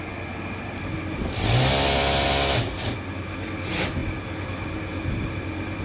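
Yamata industrial sewing machine running as it stitches knit jersey fabric, with a steady motor hum and a louder burst at higher speed lasting about a second, a little after a second in.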